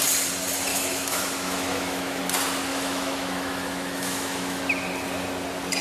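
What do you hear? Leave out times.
Badminton doubles rally.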